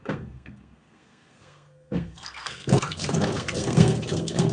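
A short hard knock as a whetstone is lifted from its wooden rack, then about two seconds in, water splashing and sloshing as a hand scoops water in a tub to wet the sharpening stone.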